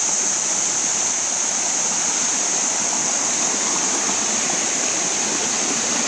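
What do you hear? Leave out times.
Small forest stream rushing and splashing down a rocky cascade in a steady flow. A continuous high trill of crickets rides over the water throughout.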